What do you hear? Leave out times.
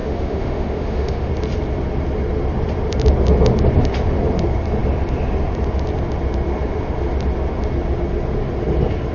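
Passenger train running along the rails, heard from on board as a steady rumble with scattered clicks from the wheels.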